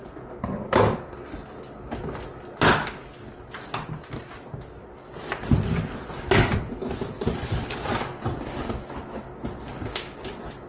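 Hands working at a tightly taped cardboard box: cardboard and tape rustling and scraping, with three sharp snaps or knocks about a second, three seconds and six and a half seconds in.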